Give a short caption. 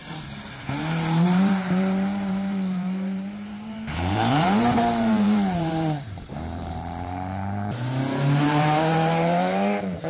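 Rally car engines revving hard, their pitch climbing and dropping with gear changes and passes, the sound cutting abruptly several times from one car to the next.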